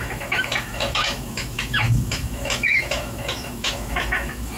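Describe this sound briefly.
Lineolated parakeet eating from its food dish: irregular small clicks of its beak cracking seed and tapping the bowl.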